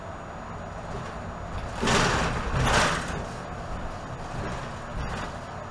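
Interior of a 2018 Nova Bus LFS diesel bus running, a steady low rumble, broken by two loud hisses of compressed air, each about half a second long, a little over one and a half and two and a half seconds in, and a smaller one near the end.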